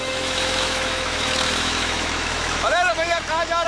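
Tractor diesel engine running steadily, with a voice calling out loudly twice near the end.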